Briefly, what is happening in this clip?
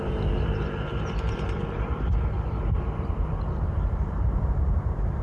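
Outdoor ambience in an open field: a steady low rumble.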